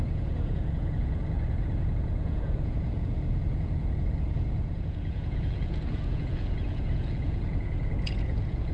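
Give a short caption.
Fishing boat's engine running, heard on deck as a steady low rumble.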